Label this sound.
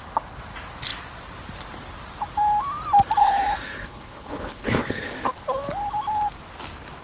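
chicken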